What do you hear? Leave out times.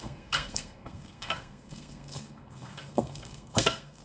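Kitchen bowls and utensils being handled, giving scattered light clicks and taps at irregular intervals.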